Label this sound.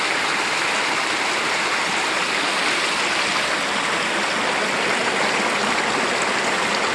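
creek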